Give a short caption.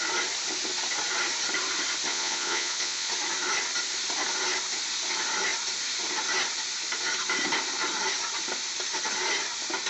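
Chopped onions and garlic frying in hot oil in a pan, a loud steady sizzle.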